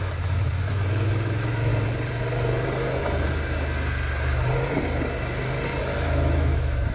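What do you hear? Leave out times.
Motorcycle engine running as the bike rides a rough dirt trail, its low note swelling and easing over and over, with a steady rushing noise over it.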